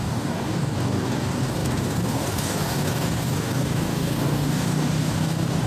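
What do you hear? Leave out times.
Busy city street ambience.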